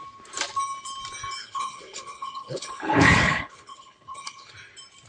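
Cattle walking on a forest path: one short call from an animal, a calf bleat or low, about two and a half seconds in, over a faint steady ringing tone and a few light knocks.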